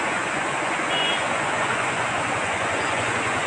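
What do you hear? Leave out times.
Floodwater rushing in a fast torrent across a street, a steady, unbroken rushing. A few faint, brief high chirps sound now and then over it.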